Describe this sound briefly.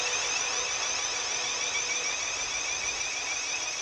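Thameslink Class 700 electric train running in along the platform, its traction equipment giving a steady high-pitched whine over the running noise.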